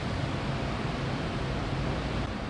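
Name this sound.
electric fan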